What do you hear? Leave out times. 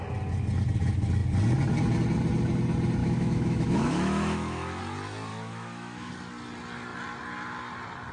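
A big-block Chevy V8 on nitrous in a 1966 Chevelle station wagon at full throttle down the drag strip.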